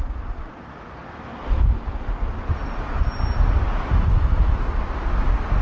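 Street traffic passing, with low gusts of wind buffeting an unshielded microphone. The traffic noise drops briefly, then swells again about two seconds in.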